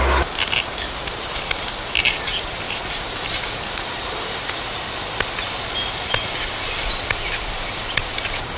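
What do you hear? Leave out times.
A knife whittling a small piece of wood, its cuts heard as sharp, irregular clicks and scrapes.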